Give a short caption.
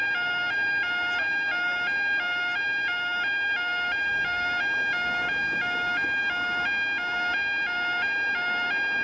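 Yodalarm YO5 level crossing alarm sounding continuously.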